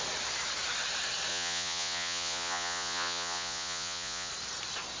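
Low-pressure water spray from a garden hose pistol nozzle, hissing steadily as it rinses degreaser off an engine bay and splashes over the engine and radiator.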